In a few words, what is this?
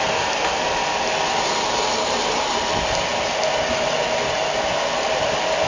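train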